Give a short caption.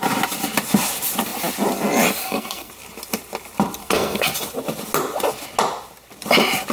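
Hand tools at work on a car's rear seat-base frame: irregular clicks, knocks and rustling as its 12 mm bolts are undone with a socket wrench.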